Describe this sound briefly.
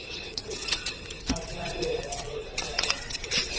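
Rotten wood being pulled and crumbled apart by hand: faint crackling and tearing of soft fibres, with scattered sharp crunches.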